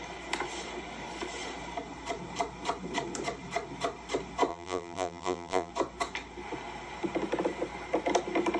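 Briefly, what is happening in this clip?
Food preparation on a wooden board.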